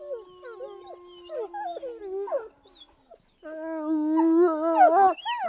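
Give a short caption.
Dogs whining.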